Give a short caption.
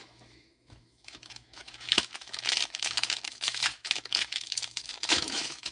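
Foil trading-card pack wrappers (Panini Mosaic NFL cello packs) crinkling as the packs are handled and sorted, in rustling clusters with short pauses between.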